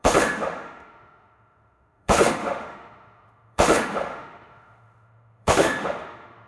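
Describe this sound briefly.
Stag 15 Tactical AR-15 rifle fired unsuppressed with 62-grain green-tip ammunition.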